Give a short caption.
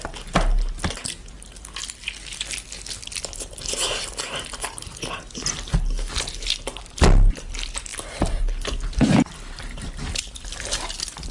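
Close-miked eating sounds: wet squelching of hands squeezing oily biryani rice and pulling mutton from the bone, with chewing and lip smacks. A steady string of sharp wet clicks.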